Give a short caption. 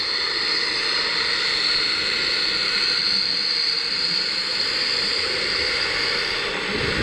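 Steady rushing water noise picked up by a camera underwater in its waterproof housing, with a few dull low thumps.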